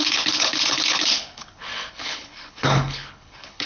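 Rapid run of sharp plastic clicks from the Parkside PFS 450 B1 HVLP spray gun being worked in the hands, stopping just over a second in. A single dull thump near three seconds in as the gun is moved.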